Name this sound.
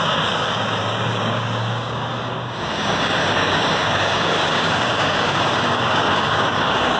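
truck engine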